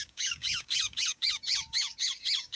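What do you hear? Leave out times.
A trapped cactus parakeet (gri-gri) screeching in alarm as it is handled and worked free of a snare.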